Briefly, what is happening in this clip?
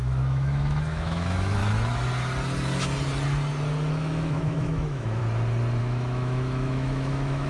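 Opel Corsa C 1.7 DTI turbodiesel, tuned with a hybrid turbo and a straight-pipe exhaust, heard from inside the cabin.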